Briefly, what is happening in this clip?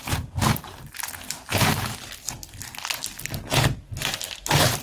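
Fluffy slime loaded with foam beads being stretched, squeezed and poked by hand, giving an irregular run of crackles, clicks and small pops, with an occasional dull thud.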